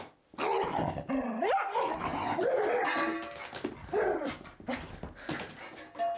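Parson Russell terrier barking and yipping in a frantic bout of play, a quick run of sharp calls with short breaks between them.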